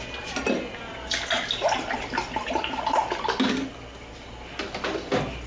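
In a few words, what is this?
pouring liquid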